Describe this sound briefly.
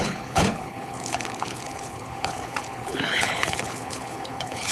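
A metal spoon stirs and scrapes through thick mashed potatoes in a plastic mixing bowl.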